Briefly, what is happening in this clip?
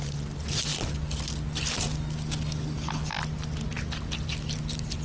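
Mute swans feeding at the water's edge, their bills working at the grass and water with a few sharp clicks and snaps.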